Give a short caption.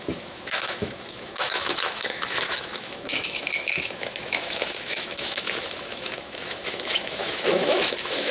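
Hands packing small toiletry items back into a fabric train case: plastic pouches and wrappers crinkling and rustling.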